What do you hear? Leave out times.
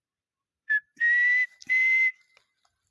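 A man whistling bird-like calls to draw a response from birds.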